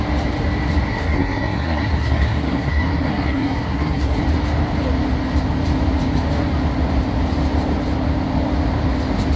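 Passenger train running at speed, heard from inside the carriage: a steady rumble of wheels on the rails with a low, even hum.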